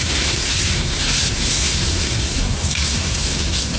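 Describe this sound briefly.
Food sizzling as it fries in a pan over a wood fire, with scattered crackles from the fire.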